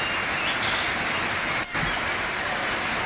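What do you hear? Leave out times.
Waterfall rushing over a rock cascade.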